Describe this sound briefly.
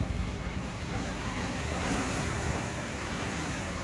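Heavy ocean surf: big waves breaking and crashing into foam in a continuous roar of water, which swells each time a wave breaks, several times over.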